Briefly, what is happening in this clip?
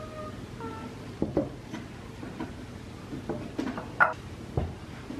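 Small ceramic measuring cups and glass mixing bowls being set down and moved on a cloth-covered tabletop: scattered soft knocks and light clinks, a few ringing briefly.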